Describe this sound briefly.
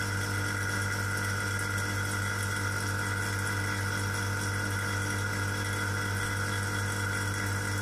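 Vacuum pump of an AC compressor test bench running steadily with a strong low hum, pulling a vacuum on the connected AC compressor for a leak test.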